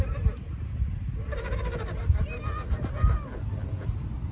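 Small electric RC crawler drivetrain, a 370 brushed motor through a two-speed gearbox, whining as the scale Land Rover Defender crawls over rock, its pitch wavering up and down with the throttle. The whine grows louder and brighter about a second in.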